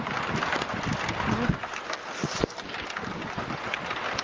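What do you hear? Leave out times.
Rain shower falling, a steady hiss with scattered drop ticks.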